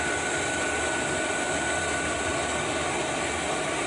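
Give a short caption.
Diesel air heater running after lighting on 100% biodiesel, with combustion now catching and taking hold: a steady blowing rush from its fans with a thin, steady whine over it.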